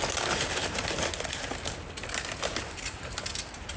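Plastic bag of chips crinkling and rustling as a hand rummages inside it, a dense run of short crackles that is busiest in the first second or so and thins out toward the end.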